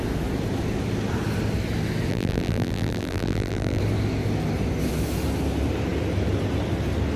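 Busy city road traffic heard from a bicycle: a steady drone of nearby buses, jeepneys and cars with road and wind noise, and a brief hiss about five seconds in.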